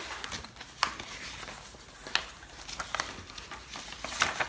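Paper rustling and crinkling as receipts and documents are handled and leafed through, with a few sharp crackles.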